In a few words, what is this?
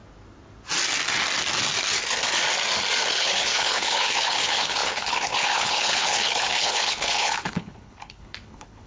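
microwave oven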